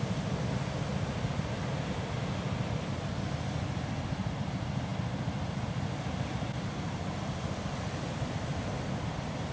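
Surf washing onto a sandy beach, mixed with wind buffeting the microphone, making a steady rushing noise with a strong low rumble. It fades out near the end.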